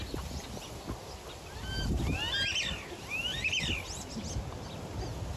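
Ducks calling: a flurry of high, rising-and-falling calls about one and a half to three and a half seconds in, over the rumble of strong wind on the microphone.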